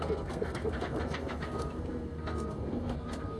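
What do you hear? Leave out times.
30-tonne excavator's diesel engine and hydraulics running under load, with a steady low drone and whining tones, while its hydraulic grab pushes into a pile of pine branches that crack and snap many times.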